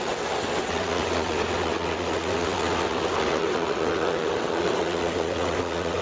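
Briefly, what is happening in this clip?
Half-feed combine harvester running steadily as it cuts and threshes wheat, its engine and threshing mechanism making a continuous machine noise.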